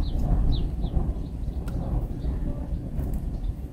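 A small bird chirping a few short falling notes in the first second, over a steady low rumble of street traffic.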